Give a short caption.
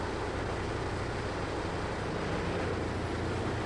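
Bandit whole tree chippers running under load, a loud steady drone of the diesel engine and cutter drum as whole trees are fed through. The drone shifts a little as the scene changes from one machine to the next.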